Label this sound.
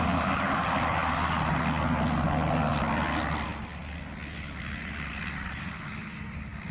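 turboprop aircraft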